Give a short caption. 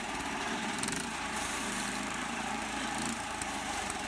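Mini tractor's small engine running steadily with a fast, even pulsing as the tractor drives over rough, muddy ground.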